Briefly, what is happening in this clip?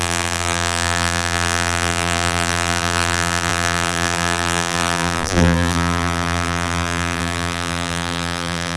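Toyota Mark X 250G's 2.5-litre V6 idling from a cold start, heard close up in the open engine bay.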